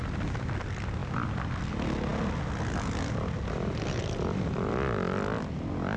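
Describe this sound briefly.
Dirt bike engine revving up and down repeatedly as it is ridden hard, heard from the rider's own helmet camera with heavy wind noise on the microphone.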